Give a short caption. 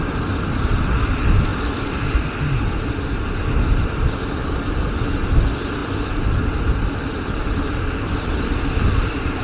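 Wind buffeting the microphone in uneven low rumbling gusts, over a steady outdoor hiss.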